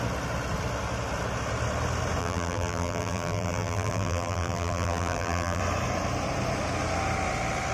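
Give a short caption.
Diesel engines of farm tractors running steadily as they pull trailers heavily loaded with sugarcane.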